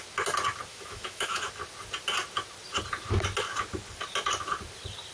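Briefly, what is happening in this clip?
Light, irregular metallic clicks and taps of small 2BA spanners on the nut and bolt of a transfer-box output shaft's oil thrower clamp, as the clamp is tightened by hand.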